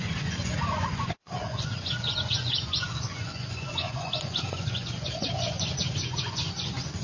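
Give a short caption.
Outdoor ambience of birds calling.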